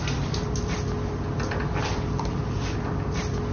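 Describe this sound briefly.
Water dripping and spattering off a soaked electrical switch.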